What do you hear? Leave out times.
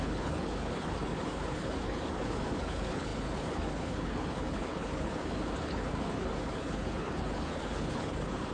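Steady rush of wind on the microphone and moving water, with a faint low steady hum underneath.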